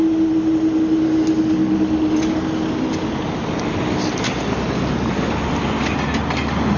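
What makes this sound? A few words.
level crossing barrier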